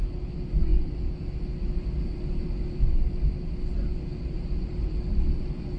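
Cabin noise of an Airbus A321 taxiing: a low rumble from the jet engines and the wheels rolling over the taxiway, swelling and dipping unevenly, with a steady hum over it.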